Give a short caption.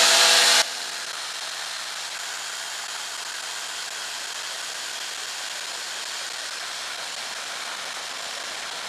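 Bauer 2300 psi brushless electric pressure washer running, its motor and pump humming while it sprays water through the 15-degree nozzle into a plastic bucket.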